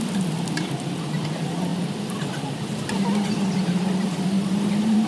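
A pressed block of instant noodles frying in oil on a large flat iron griddle: a steady sizzle, under a low hum that shifts back and forth between two pitches.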